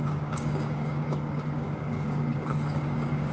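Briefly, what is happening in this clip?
Close mouth sounds of eating: crunchy chewing of fresh Chinese cabbage leaf wrapped around rice.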